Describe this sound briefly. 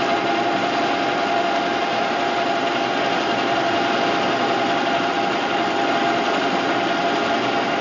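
Metal lathe running steadily while a carbide insert tool takes a roughing cut along a metal shaft: a constant machine whine with one strong clear tone over a hum and the hiss of cutting.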